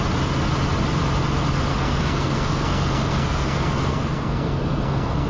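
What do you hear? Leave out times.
Helicopter engine and rotor noise: a loud steady drone with a strong low hum.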